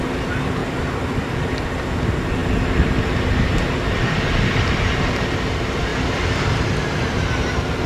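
Airbus A320 airliner's jet engines at approach power as it flares low over the runway to land. The engine noise swells in the middle, then drops slightly in pitch as it passes.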